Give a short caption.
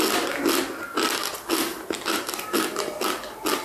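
Someone chewing dry, uncooked instant noodles straight from the packet, with a run of crisp crunching chews.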